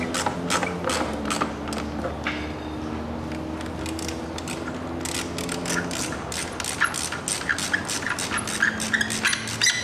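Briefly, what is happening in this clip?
Hand ratchet clicking in quick runs as it tightens the hose clamp of the rubber air intake duct onto the throttle body.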